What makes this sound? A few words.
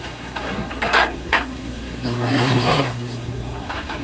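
sewing machine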